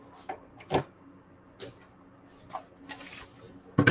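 Handling noise from an opened 8-track player on a wooden workbench: a handful of scattered clicks and knocks as the metal chassis, its wooden support blocks and the power cord are moved about, the loudest knock near the end. A faint steady hum runs underneath.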